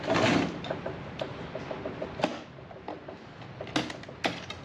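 Steel snap ring being pried and pulled out of an automatic transmission clutch drum by hand: a brief scrape, light metallic ticking, then three sharp metal clicks.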